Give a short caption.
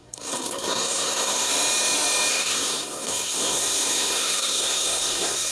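Cordless hammer drill boring a hole through the mortar joint of a brick wall, through a pre-drilled hole in aluminum flashing. A few light knocks come first.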